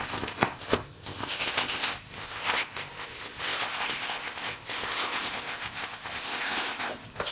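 Crinkly gold metallic gift-wrapping paper being pulled open and crumpled by hand, a dense, irregular crackling and rustling that goes on throughout.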